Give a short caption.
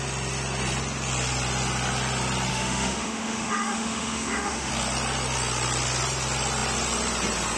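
New Holland tractor's diesel engine running under load as it hauls a trolley piled high with sugarcane, its pitch stepping up and down with the throttle.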